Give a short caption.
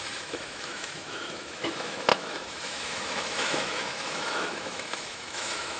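Bacon sizzling on a charcoal grill's grate directly over the coals, a steady hiss of cooking fat. Scattered sharp clicks of metal tongs turning the bacon come through now and then.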